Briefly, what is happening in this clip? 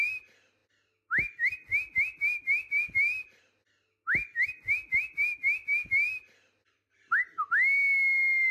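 Whistled training phrases for parrots to imitate. First come groups of about six quick rising whistles.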